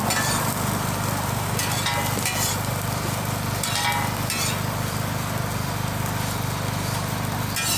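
A metal spatula scrapes and taps on a flat-top griddle as egg-wrapped toast fries with a steady sizzle. The strokes come a few at a time, with a cluster near the end, over a steady low hum.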